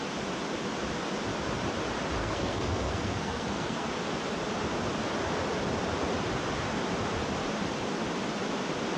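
Steady rush of a fast-flowing mountain trout stream running over rocks and riffles.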